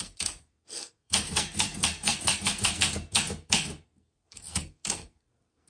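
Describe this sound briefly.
A 1963 Olympia SM7 manual typewriter being typed on: runs of quick, sharp keystrokes with short pauses between them.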